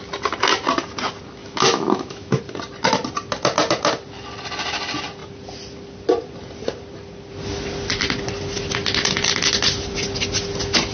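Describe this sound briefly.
Hands working slime and small plastic slime containers.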